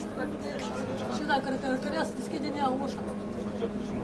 Sectorul Buiucani, Chisinau, Moldova - Trolleybus ride
Taking a trolleybus from Strada Alba Iulia to Bulevardul Ștefan cel Mare in the center of Chișinău.
Chişinău, Moldova, 19 July 2015, ~21:00